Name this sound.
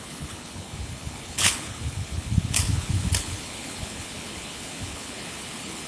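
rifle drill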